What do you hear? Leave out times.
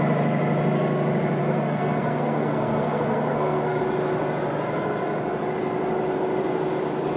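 Scale RC semi-truck's sound module playing a steady diesel-engine running sound.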